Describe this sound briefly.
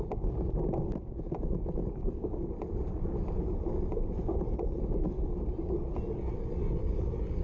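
Cyclocross bike ridden at race pace over bumpy grass and dirt: a steady rolling rumble of tyres and frame, broken by sharp knocks and rattles over bumps.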